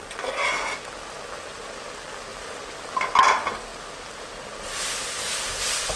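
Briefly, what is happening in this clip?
A wooden spoon stirring and scraping food in a hot black steel wok.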